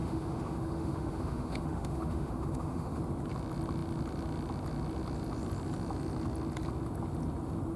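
A domestic cat lapping milk from a plastic dish: faint, quick, irregular wet clicks of its tongue over a steady low rumble.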